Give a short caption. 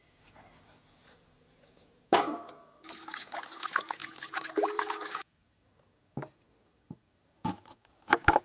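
Cooking gear and food being handled.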